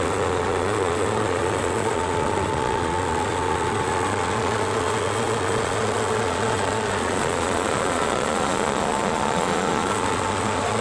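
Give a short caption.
Machinery running inside the machine room of a series 461 electric locomotive: a steady deep hum with several steady higher whining tones above it.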